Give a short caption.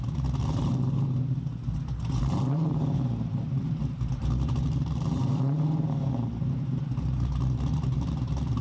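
LS3 V8 running through a custom dual 3-inch stainless steel exhaust with a homemade X-pipe and resonators, idling steadily and deeply.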